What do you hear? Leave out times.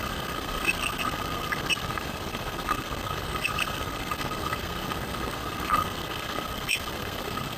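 Short, sharp osprey chirps.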